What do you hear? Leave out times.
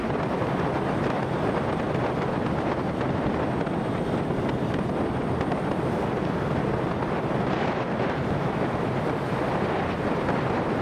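Motorcycle engine running at road speed under heavy wind noise on the microphone.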